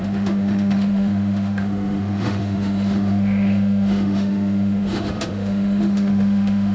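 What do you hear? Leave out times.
A steady low hum, with scattered light clicks and knocks as a chrome kitchen mixer tap and its fittings are handled and hand-tightened into a stainless steel sink.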